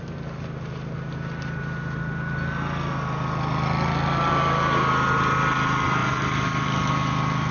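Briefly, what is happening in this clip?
Thunderstorm.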